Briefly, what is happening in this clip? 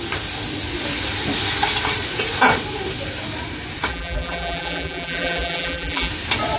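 Hinchi greens with garlic stir-frying in oil in a karahi, with a steady sizzle.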